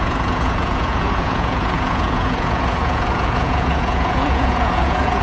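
Diesel engine of an XCMG XS143J 14-ton single-drum vibratory road roller running steadily as the machine drives slowly, with a deep engine note. A thin steady whine comes in about halfway through.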